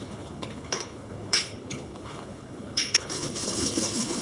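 Wire whisk clinking against a stainless steel bowl a few times, then whisking batter steadily for the last second or so.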